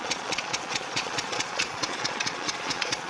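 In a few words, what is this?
diesel engine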